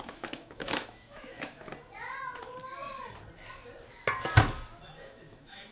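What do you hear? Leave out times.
Large plastic bag of Epsom salt crinkling and rustling as a stainless steel measuring cup is dug in and scooped full of salt, in two long stretches.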